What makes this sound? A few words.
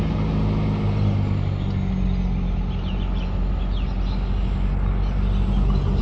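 car interior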